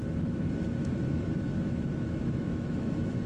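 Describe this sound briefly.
Steady jet engine and airflow noise inside the cabin of a Boeing 737 Next Generation climbing after takeoff. A constant low noise with a few faint steady whining tones from its CFM56-7B turbofans.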